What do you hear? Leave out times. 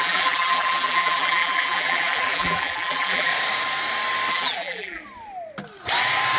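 Dyson V6 cordless stick vacuum running with a steady high whine over the rush of suction.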